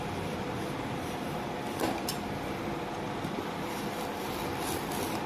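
Utility knife blade cutting through a thin wooden sheet, with a sharp click about one and a half seconds in and a smaller one just after, over a steady fan-like hum.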